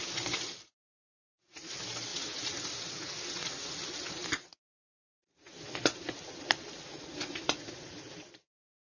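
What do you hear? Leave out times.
Food sizzling in oil in a frying pan, heard in a series of short bursts split by brief silences. Sharp crackles of spattering oil come through in the later bursts.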